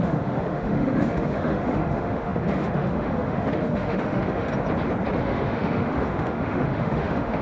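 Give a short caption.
Honda CB150R motorcycle being ridden on the road, its engine running under a steady rushing noise.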